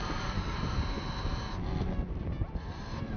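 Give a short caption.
Spec Miata race car's four-cylinder engine running hard at high revs.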